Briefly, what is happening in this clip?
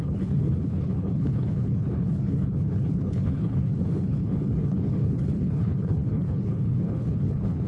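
Steady rumble inside the cabin of an Embraer E190 airliner taxiing, its two General Electric CF34-10E turbofans at low thrust. There is no spool-up.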